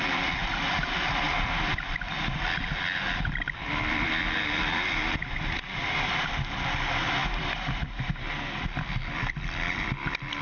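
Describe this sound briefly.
Motocross bike engine revving hard under racing throttle, heard close up from a helmet-mounted camera, its pitch rising and falling with throttle and gear changes.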